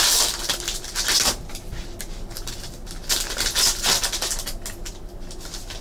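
Foil wrapper of a Fleer Retro basketball card pack being torn open and crinkled by hand, in several sharp rustling bursts.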